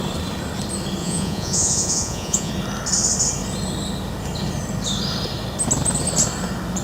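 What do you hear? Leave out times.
Small wild birds chirping and calling in the background.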